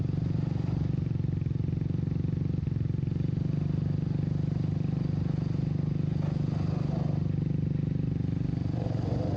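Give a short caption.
Toyota Tacoma pickup's engine running at low, steady revs as the truck crawls up a steep dirt mound, with no rise or fall in pitch.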